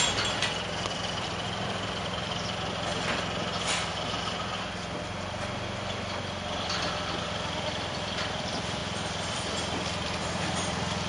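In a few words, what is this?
goat hooves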